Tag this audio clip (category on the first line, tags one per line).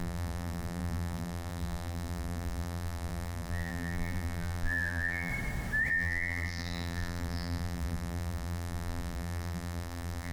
Soundscapes > Nature
alice-holt-forest
weather-data
modified-soundscape
field-recording
raspberry-pi
data-to-sound
soundscape
artistic-intervention
Dendrophone
nature
sound-installation
natural-soundscape
phenological-recording